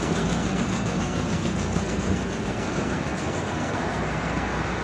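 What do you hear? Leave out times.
MAZ-105 city bus running, heard on board.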